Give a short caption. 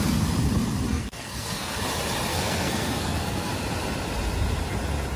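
Cars driving through deep floodwater at a ford, water splashing and surging off the wheels over the rumble of the engines, swelling as each car ploughs through. The sound breaks off abruptly a few times where one clip cuts to the next.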